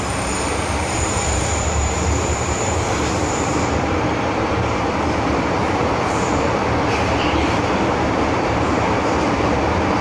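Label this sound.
subway train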